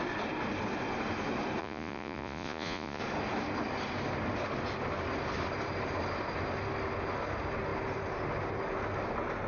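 London Underground Northern Line tube train running through the tunnel and pulling into a station, heard inside the carriage as a steady rumble and rail noise. A faint steady whine comes in about halfway through.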